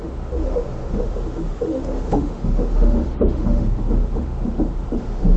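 Rock pigeons cooing: a run of low coos, one after another.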